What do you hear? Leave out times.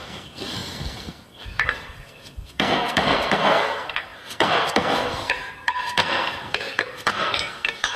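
Metal tapping, clicking and knocking as a hex key works inside a cast-iron three-jaw lathe chuck to free its scroll, with a few short metallic rings.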